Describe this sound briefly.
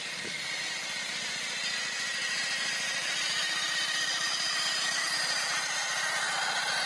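1950s Atco motor cylinder lawnmower running as it is pushed over grass.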